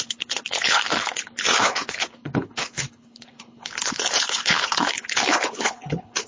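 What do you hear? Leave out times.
Topps Platinum football card packs being torn open and their wrappers crinkled by hand, in irregular rustling bursts with two short pauses.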